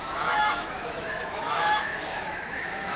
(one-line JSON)
{"title": "Kansas State Fairgrounds, E 20th Ave, Hutchinson, KS, USA - Southwest Corner, Poultry Building", "date": "2017-09-09 15:57:00", "description": "A Chinese white goose talks and eats. Other poultry are heard in the background. Stereo mics (Audiotalaia-Primo ECM 172), recorded via Olympus LS-10.", "latitude": "38.08", "longitude": "-97.93", "altitude": "470", "timezone": "America/Chicago"}